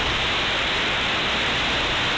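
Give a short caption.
Loud, steady hiss of static from the audio channel of an analog FPV video link.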